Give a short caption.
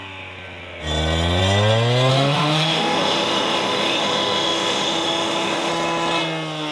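Stihl two-stroke cut-off saw with a 14-inch diamond blade cutting a relief joint into a fresh concrete slab, wet-cut with water from a hose.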